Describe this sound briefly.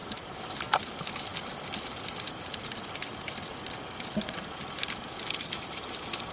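Underwater ambience picked up by a snorkeller's camera: a steady crackle of many small clicks.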